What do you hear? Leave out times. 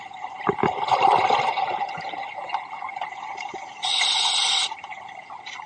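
Scuba diver breathing through a regulator underwater.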